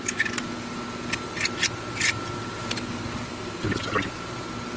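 Hobby knife with a No. 11 blade scraping flash off the edge of a plastic model kit wing part: a quick series of short, sharp scrapes, then a duller rustle of the part being handled about four seconds in, over a steady hum.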